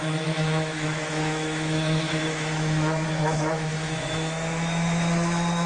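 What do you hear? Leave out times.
Electric random orbital sander with 80-grit paper running continuously on a plywood panel, sanding down torn-up face veneer. A steady motor hum whose pitch wavers slightly as the sander is moved across the board.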